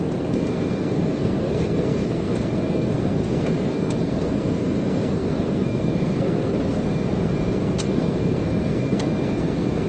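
Steady cabin noise inside an Embraer 190 airliner on approach: a dense rush of airflow and its General Electric CF34 turbofans, with a faint steady whine above it.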